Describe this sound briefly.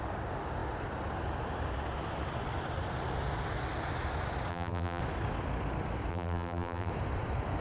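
Piper J-3 Cub's engine and propeller running steadily at low power as the light airplane lands on a grass strip and rolls toward the camera, heard from a distance.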